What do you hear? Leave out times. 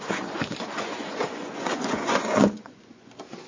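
Cardboard shipping case being opened and its boxes handled: irregular bursts of cardboard scraping and rustling.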